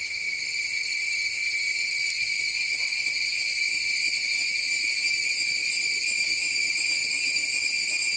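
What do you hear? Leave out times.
Steady, high-pitched shrilling of forest insects, several tones held without a break.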